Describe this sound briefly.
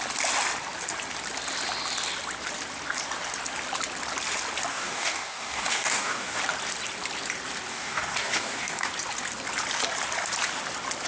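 Small sea waves lapping and trickling over a pebble shore: a soft, steady wash of water with many small clicks scattered through it.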